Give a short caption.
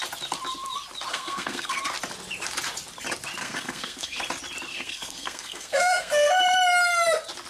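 Young Muscovy ducklings pecking and scratching at the sandy floor with a constant patter of small clicks and some short peeps.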